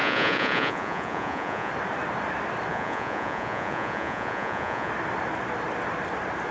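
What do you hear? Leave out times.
Steady engine drone with a low, even hum.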